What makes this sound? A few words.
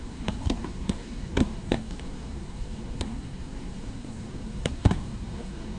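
clicks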